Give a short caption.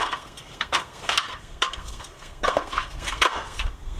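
Someone climbing an aluminium ladder: irregular knocks and clanks of boots and hands on the metal rungs, with scuffing in between.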